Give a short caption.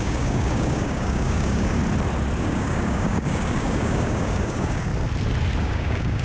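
Go-kart engine running hard at racing speed, heard from a camera mounted on the kart, loud and steady, with its note dipping briefly a few times.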